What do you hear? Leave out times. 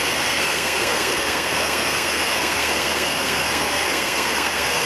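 Waterfall pouring down a rock face close by: a steady, loud rush of falling water.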